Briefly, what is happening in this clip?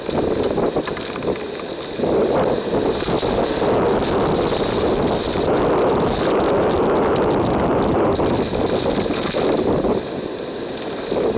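Hurricane-force wind and rain battering the palm fronds and a trail camera's microphone.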